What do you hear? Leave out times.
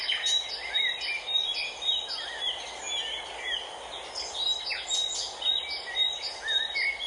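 Backyard ambience: several birds chirping and calling over a steady background noise.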